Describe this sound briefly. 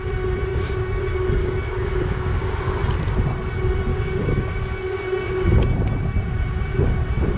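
Wind buffeting the handlebar microphone of a moving e-bike, over the steady, even-pitched whine of its electric motor, with a few short knocks from bumps in the road.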